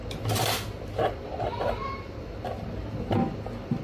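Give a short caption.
A few sharp clicks and knocks of tools on the bench.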